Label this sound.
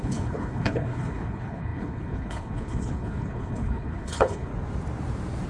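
metal parts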